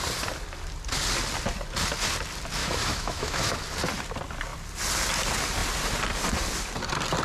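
Hands rummaging through trash in a dumpster: rustling and scraping of bags and boxes, with scattered clicks and knocks as objects are moved.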